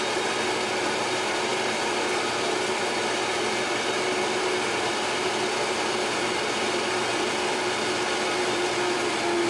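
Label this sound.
blender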